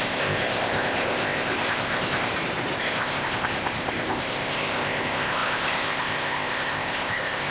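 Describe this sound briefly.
Freight cars of a Norfolk Southern mixed freight rolling past close by: covered hoppers and centerbeam flatcars loaded with lumber. Steel wheels on rail make a loud, steady rumble and clatter.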